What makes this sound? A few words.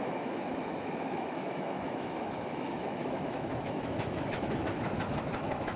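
steam train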